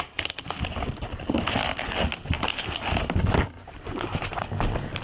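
Cardboard toy box with a clear plastic window being handled and pulled open close to the microphone: irregular crackling and rustling with sharp knocks scattered through it.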